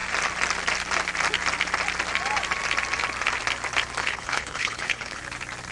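Crowd in stadium stands applauding, with a few cheers and a whistle, the clapping thinning and dying away near the end.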